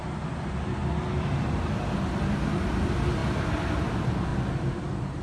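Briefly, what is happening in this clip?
A road vehicle passing.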